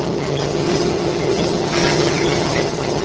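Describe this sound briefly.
Gillig Phantom transit bus under way, heard from the driver's cab.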